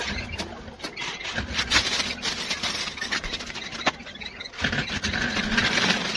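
Metal wire mesh of a bird cage being handled: irregular light clicks and rattles, with stretches of scratchy rustling about one and a half seconds in and again from about four and a half seconds in.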